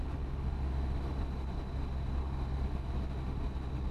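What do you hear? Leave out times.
BMW R1200RT's boxer-twin engine running steadily at a cruising road speed of about 68, mixed with wind and road noise. The sound holds constant, with no change of throttle.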